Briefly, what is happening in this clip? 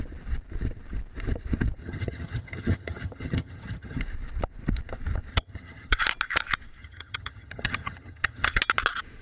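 Zipline trolley rolling along its steel cable: a steady noise heavy in the low end, dotted with many small clicks and rattles.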